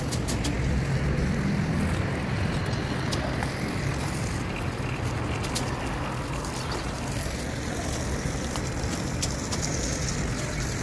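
Steady outdoor background noise: low wind rumble on the microphone over distant city traffic, with a few faint clicks.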